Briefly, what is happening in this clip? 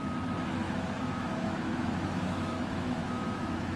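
Diesel engine of a Cat 573C feller buncher running steadily.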